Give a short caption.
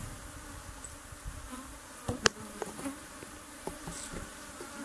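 Honeybees buzzing around an opened hive as the frames are worked.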